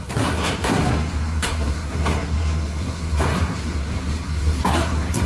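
Corrugated metal decking sheets clattering as they are handled and laid onto a stack, a series of sharp metallic bangs spread irregularly over several seconds, over a steady low hum.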